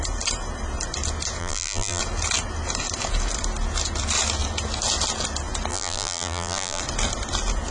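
Stack of Upper Deck Victory hockey trading cards being handled and flipped through: a string of quick, irregular papery swishes and flicks.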